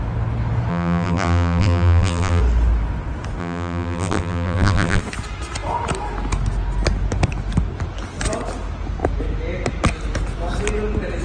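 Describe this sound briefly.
Handling noise from a smartphone being fitted to a selfie stick.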